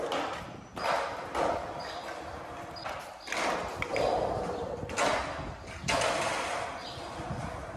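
A child's kick scooter rolling over a concrete skatepark floor, its small wheels rumbling, with irregular knocks and clatters.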